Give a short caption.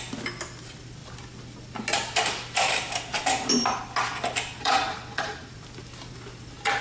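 Hand work in a car's engine bay while an oil catch can's hose is fitted: scattered clicks, taps and light rattles of fittings and parts being handled.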